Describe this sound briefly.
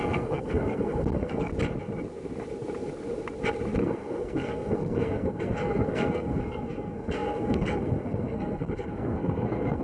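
A horse's hoofbeats drumming steadily on turf at cross-country pace, heard from a rider's helmet camera over a continuous rush of wind noise.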